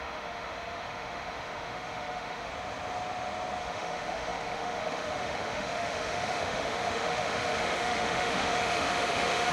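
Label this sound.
freight train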